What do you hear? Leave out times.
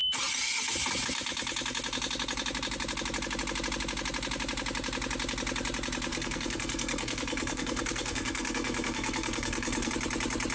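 Yanmar 2GM20F two-cylinder marine diesel starting at once and settling into a steady idle.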